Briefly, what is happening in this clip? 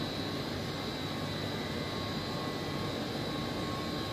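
Trane screw chiller running in a plant room: a steady machine drone with several held whining tones over a constant hiss.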